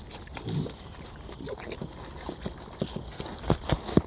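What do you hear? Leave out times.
Raccoons eating cheese puffs from a plastic bag: crunching and plastic crinkling.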